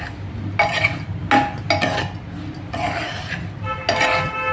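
A metal spoon stirring grated carrot and sugar in a metal pot, scraping along the bottom with a few sharp clinks against the pot's sides. Near the end a steady ringing tone sounds for about a second.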